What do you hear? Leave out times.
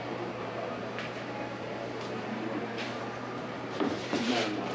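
Cardboard shoe boxes and their tissue paper being handled on a counter.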